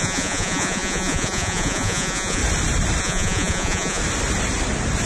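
Park fountain water splashing in a steady hiss, with a low rumble coming in near the end.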